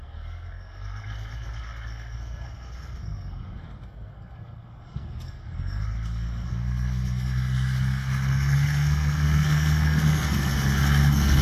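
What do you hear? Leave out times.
Comp safari off-road vehicle's engine revving hard, climbing in pitch and held at high revs.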